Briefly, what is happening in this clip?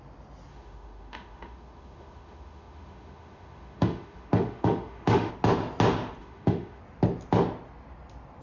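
Hammer tapping the stuck fuel-pump retaining ring on a Honda Foreman 520's tank to turn it loose. A few light knocks come first.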